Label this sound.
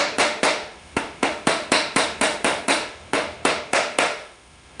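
tapping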